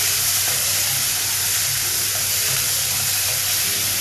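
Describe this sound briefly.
Sliced onions, curry leaves, dried red chillies and garlic sizzling steadily in hot oil in a stainless steel kadai.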